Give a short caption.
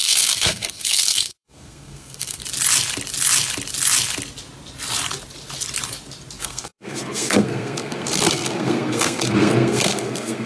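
Slime being squeezed, pulled apart and pressed by hand, giving dense crackling, popping and soft tearing sounds, in several short takes separated by brief silent gaps.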